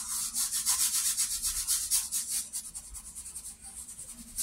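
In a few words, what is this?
charcoal drawing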